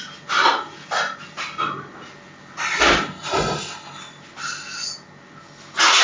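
Someone opening a refrigerator and handling things inside it. First a few soft knocks and thumps, two of them dull and low, then near the end a loud, noisy burst of rummaging lasting about a second.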